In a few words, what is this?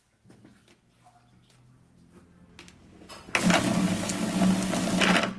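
blender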